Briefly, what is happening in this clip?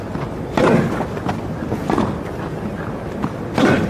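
Tennis rally.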